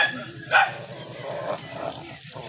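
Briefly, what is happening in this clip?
Dogs barking in repeated bursts of several barks, in one cluster after another with short pauses between, over a steady low hum.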